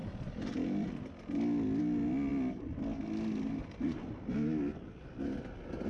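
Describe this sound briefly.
KTM dirt bike engine being ridden off-road, revving up and falling back over and over as the throttle is worked.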